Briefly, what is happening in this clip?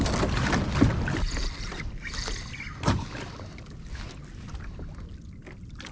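Sea water sloshing and splashing around a kayak in a swell.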